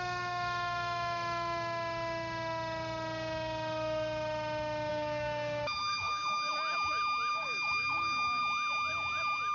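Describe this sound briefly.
Fire truck mechanical sirens winding down.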